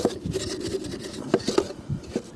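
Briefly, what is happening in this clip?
Small hog's hair detail brush scrubbing around a caravan's plastic water inlet hatch, an irregular run of short scratchy brush strokes as dirt and green grime are worked out of the edges and hinge.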